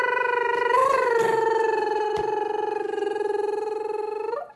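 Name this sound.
baby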